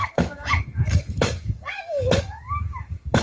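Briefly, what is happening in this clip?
Firewood being chopped.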